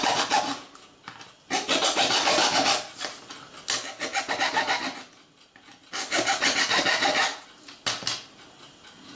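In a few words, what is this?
hobby knife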